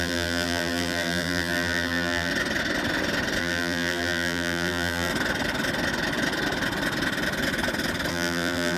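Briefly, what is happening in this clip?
Ride-on live-steam miniature locomotive running along its track, heard from the cab.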